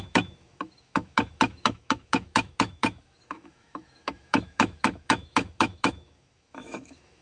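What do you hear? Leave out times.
Hammer driving a wood chisel into a wooden axe handle clamped in a vise, shaving back the wood.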